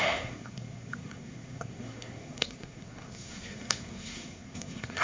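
A few small, sharp plastic clicks as the LED light kit's plug is worked into the RC buggy's receiver box, the sharpest one near the end.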